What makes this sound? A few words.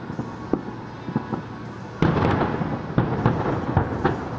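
fireworks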